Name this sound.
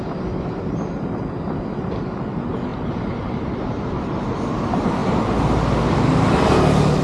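traffic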